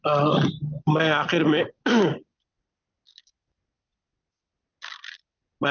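A man's voice speaking for about two seconds, then a pause of near-silence with a faint breathy sound near the end.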